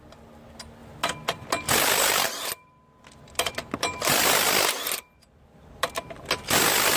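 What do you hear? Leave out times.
Impact wrench hammering out flywheel bolts.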